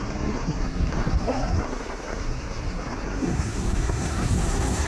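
Heavy wind-driven rain pouring down on a lake and an open aluminum boat during a passing storm front, with strong wind rushing across the microphone. The noise is steady and stops suddenly near the end.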